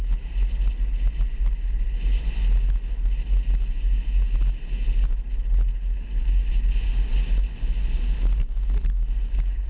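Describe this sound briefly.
Road and wind noise from a vehicle driving, a heavy steady rumble.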